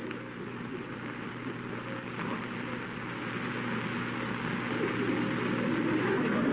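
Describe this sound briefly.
Studio audience laughing, swelling steadily louder.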